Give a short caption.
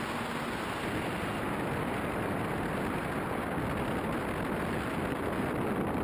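Loud, steady rush of airflow over a radio-controlled model plane's onboard camera in flight, mixed with the plane's motor and propeller noise.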